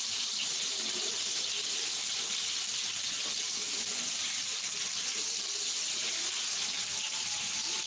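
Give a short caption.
Potato chunks frying in hot oil in a kadai: a steady sizzling hiss.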